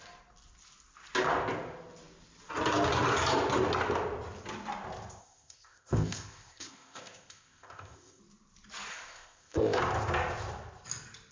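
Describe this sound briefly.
Hand plastering work: trowels and hands scraping and knocking as plaster is mixed and spread on a concrete-block wall.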